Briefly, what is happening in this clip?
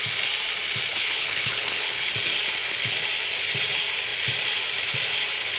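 Small electric motor and gearbox running steadily with a high whirr.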